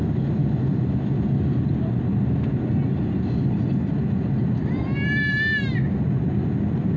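Steady engine and airflow noise in the cabin of an Airbus A330-300 in flight, heard from a window seat beside the wing engine. About five seconds in, a single high cry rises and falls for about a second over it.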